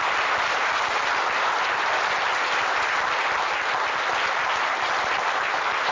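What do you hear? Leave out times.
Audience applauding, steady dense clapping that does not let up.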